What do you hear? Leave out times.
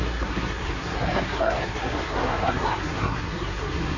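Outboard motor of a small passenger boat running steadily under way, with water rushing past the hull.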